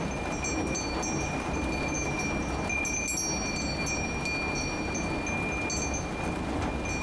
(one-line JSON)
{"title": "Utena, Lithuania, balcony, rain", "date": "2012-08-10 14:50:00", "description": "rain in my balcony (if somebody would like to drop a bomb - it's right here) and happy chimes", "latitude": "55.51", "longitude": "25.59", "altitude": "122", "timezone": "Europe/Vilnius"}